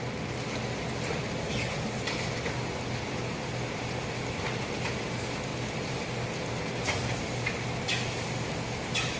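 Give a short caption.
Small offset printing press running with a steady hum.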